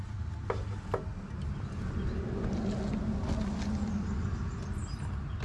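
A low hum with a few light clicks, then near the end the electric starter kicks in and cranks the V-twin OHV mower engine with its spark plugs out, spinning up quickly into a fast, even cranking rhythm. The cranking pumps the compression gauge on the healthy cylinder.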